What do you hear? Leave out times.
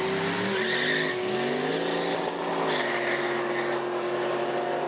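Two street-race cars, a nitrous Mustang and a turbocharged LS-powered Malibu, running steadily side by side on the line.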